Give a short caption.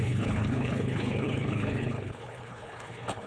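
Eggplant-and-egg omelette batter sizzling in hot cooking oil in a pan, a spoon pressing and scraping a fresh scoop of batter into the oil.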